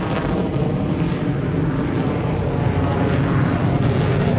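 Jet noise from a fighter aircraft flying overhead in a slow loop: a steady low rumble that grows a little louder near the end.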